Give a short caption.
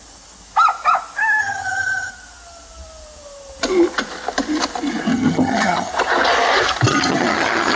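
Animals howling, several long falling howls overlapping one another, mixed with a stretch of dense scratching and scraping, the sound of digging at a wall.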